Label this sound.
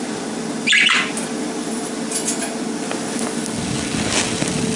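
budgerigar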